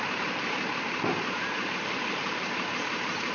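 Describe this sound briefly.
Garbage truck engine idling steadily.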